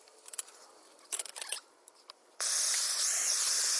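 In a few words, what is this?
propane torch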